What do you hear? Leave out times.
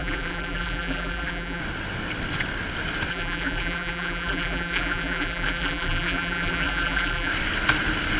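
Fast river water rushing around a kayak running a high-water river, with splashes from the waves and paddle strokes.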